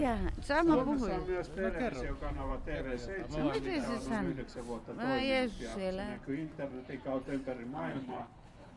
City Mission praising the Lord at the Metro Station.